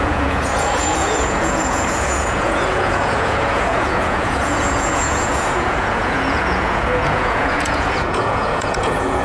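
Steady outdoor background noise with two stretches of faint high-pitched chirping, and one sharp click near the end.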